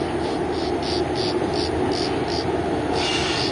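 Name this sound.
insect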